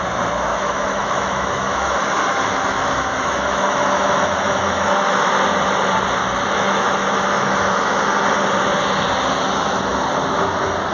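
Large diesel generator set, mounted in a truck's cargo box, running steadily at a constant, even engine note.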